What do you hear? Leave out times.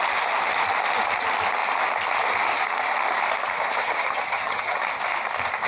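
Audience applauding.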